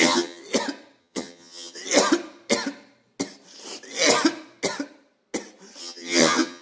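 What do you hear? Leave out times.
A man coughing repeatedly on the smoke of a hit of shatter from a pipe.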